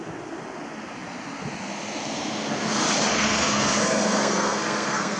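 Engine of a passing aircraft: a steady hum that grows, is loudest about three seconds in, then slowly fades.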